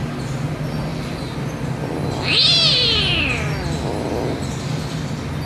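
Kitten meowing while play-fighting with another kitten: one loud, high meow about two and a half seconds in that falls in pitch over about a second, and the start of another meow right at the end, over a low steady hum.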